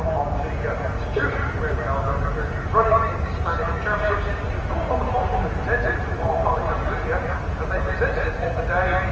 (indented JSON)
{
  "title": "Unnamed Road, Derby, UK - british motorcycle grand prix 2006 ... 125 race ...",
  "date": "2006-07-02 11:00:00",
  "description": "british motorcycle grand prix 2006 ... 125 race ... one point stereo mic to mini disk ...",
  "latitude": "52.83",
  "longitude": "-1.37",
  "altitude": "81",
  "timezone": "Europe/London"
}